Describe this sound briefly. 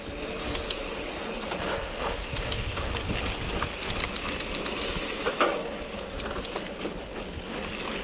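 Wind buffeting the microphone of a camera on a moving mountain bike.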